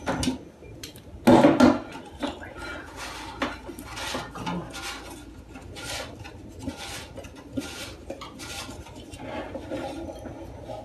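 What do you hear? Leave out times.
Tongue-and-groove pliers and loose parts clinking and knocking against a porcelain toilet tank and the tabletop while the old flush valve's nut is worked off: irregular clatter with sharp knocks.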